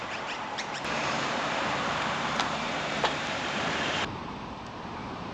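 Road traffic and wind noise heard from a moving bicycle: a steady rushing hiss with a faint engine hum. It gets louder about a second in, with a single sharp click a couple of seconds later, and drops off abruptly near the end.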